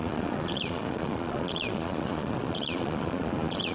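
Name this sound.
bird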